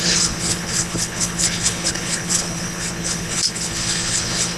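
A small brush scratching lightly over a plastic camera mount, with faint ticks, and one sharp click a little past halfway, over a steady low hum.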